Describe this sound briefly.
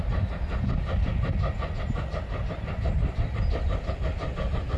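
Class 52 two-cylinder 2-10-0 steam locomotive hauling a passenger train past, with the running noise of locomotive and coaches on the rails.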